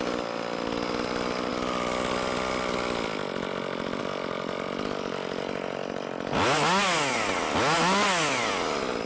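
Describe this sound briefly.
Echo CS2511T two-stroke top-handle chainsaw, fitted with a straight pipe, running at high revs: a few quick throttle blips.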